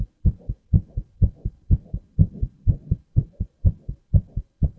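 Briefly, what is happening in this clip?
A man's heartbeat beating steadily: even, regular low thumps, recorded up close.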